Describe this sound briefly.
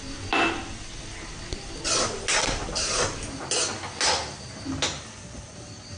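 Metal cooking utensil clinking and scraping against a cooking pan, as food is stirred and turned. The clinks are irregular and spaced out.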